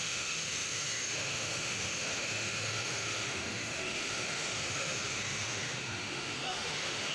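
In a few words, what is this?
vehicle horn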